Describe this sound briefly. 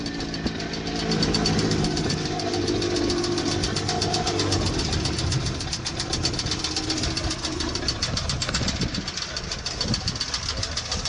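Small fishing boat at sea: a motor runs under a busy wash of wind and water noise.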